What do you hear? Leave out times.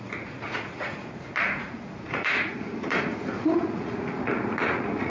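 Cheap dollar-store scissors snipping repeatedly at the thick, wire-cored stem of an artificial lamb's ear spray.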